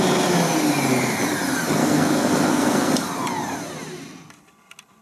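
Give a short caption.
Moulinex Masterchef 750 food processor motor running steadily with an empty bowl.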